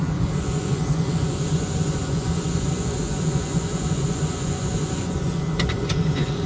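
Hot air rework station blowing steadily through its nozzle while a chip is reflowed. It makes an even whooshing noise with a low hum, and a few faint ticks come near the end.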